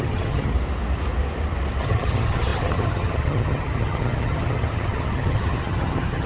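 Steady low rumble with a fainter hiss: outdoor background noise, with no distinct events standing out.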